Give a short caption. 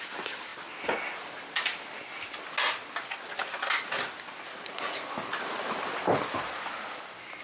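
A few light knocks and clicks of cups and small objects being handled.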